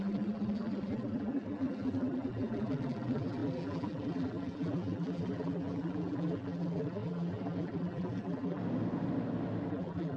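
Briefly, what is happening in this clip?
Mercedes-Benz W124-series car driving, heard from inside: a steady engine hum over road and tyre noise.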